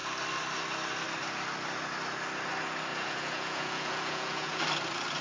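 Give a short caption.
Small petrol-engine wood chipper running and chipping branches.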